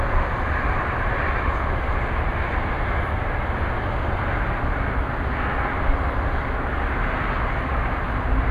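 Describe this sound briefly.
Steady outdoor rumble of passing traffic mixed with wind on the microphone.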